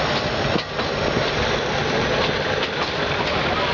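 Passenger train running along the track, heard from an open carriage window: a steady rumbling rush of wheels on rail, with a few clacks over rail joints, one about half a second in and one near the end.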